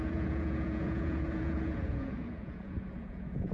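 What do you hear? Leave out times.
Volvo ECR88D excavator's diesel engine running while its hydraulics work the boom and arm, the engine note stepping up and down as the hydraulic load comes on and off.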